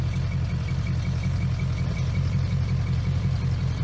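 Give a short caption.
Ford flathead V8 with twin carburettors idling steadily with an even beat.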